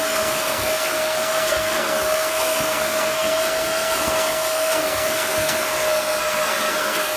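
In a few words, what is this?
vacuum cleaner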